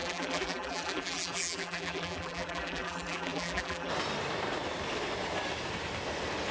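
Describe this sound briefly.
A loaded freight train's cars rolling past close by: a steady, loud run of steel wheels on rail.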